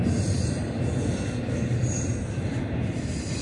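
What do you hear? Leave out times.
Double-stack intermodal well cars rolling past on a curve, a steady rumble of steel wheels on rail.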